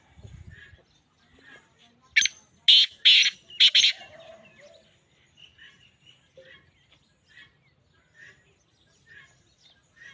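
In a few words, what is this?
francolin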